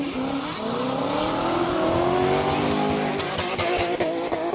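Drift car engine revving hard, its pitch climbing over the first two seconds, then held high and stuttering in quick pulses near the end, over the hiss of spinning, sliding tyres.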